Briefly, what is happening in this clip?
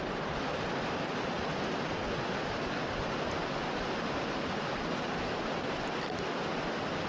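Steady rushing of a stream's flowing water.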